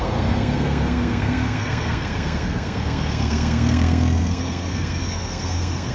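Road traffic passing close by: a jeepney and then a van drive past, engines running over a steady low hum, loudest about three and a half seconds in.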